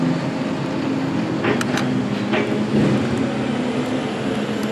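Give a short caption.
A motor vehicle running steadily.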